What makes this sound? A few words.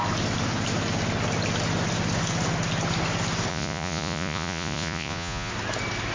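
rain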